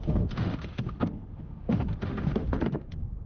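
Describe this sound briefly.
Water splashing and knocks on a fishing kayak as a sea bass is reeled up and brought aboard.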